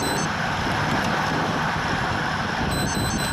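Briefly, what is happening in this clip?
Steady rush of wind over a bike-mounted action camera's microphone, with tyre and road noise, from a road bike riding at about 24 mph.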